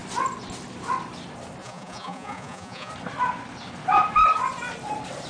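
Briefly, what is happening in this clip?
Siberian husky puppies, about five weeks old, yipping and whimpering in many short, high squeaks throughout, with occasional knocks.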